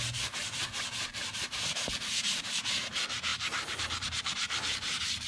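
Scotch-Brite scouring pad scrubbed back and forth over the wet, soapy frame of a Yamaha dirt bike, a steady run of quick, rhythmic rasping strokes.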